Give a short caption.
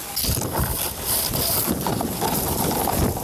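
Microphone handling noise and rustling as a camera is pushed up through leafy branches and twigs, with wind buffeting the microphone.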